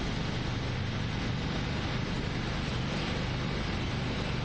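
Steady outdoor rumble and hiss with no separate events, heaviest in the low end.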